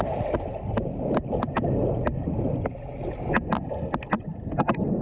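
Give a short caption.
Muffled underwater water noise, a low rushing rumble scattered with many small clicks and knocks.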